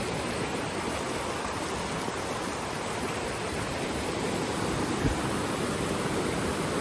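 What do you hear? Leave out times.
Fast-flowing river rushing over rocks: a steady, dense wash of white-water noise.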